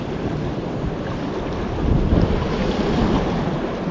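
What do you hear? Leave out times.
Shallow mountain creek rushing over rocks in a riffle, a steady rushing noise, with wind buffeting the microphone.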